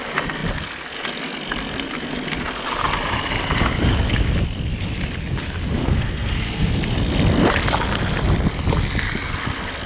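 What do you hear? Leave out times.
Wind buffeting a GoPro's microphone on a Radon Swoop 8.0 AL enduro mountain bike running fast downhill, with the tyres' rumble and frequent knocks and rattles of the bike over the trail.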